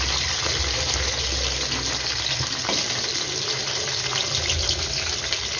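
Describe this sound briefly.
Green beans and carrot pieces frying in hot oil in a metal kadai.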